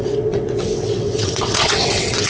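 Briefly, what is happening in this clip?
Scissors snipping slowly through a stiff plastic blister pack.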